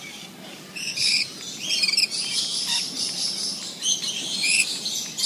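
Lorikeets calling in short, shrill, high-pitched chirps and screeches, a couple every second.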